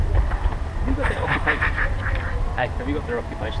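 Low rumble of wind on the microphone, strongest at the very start and then easing, under faint voices in the background; a single spoken "yeah" comes at the end.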